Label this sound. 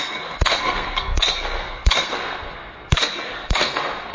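gunfire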